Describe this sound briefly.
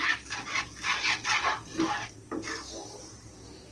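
Wooden spatula stirring and scraping orange pulp and sugar cooking in a pan: a quick run of faint strokes.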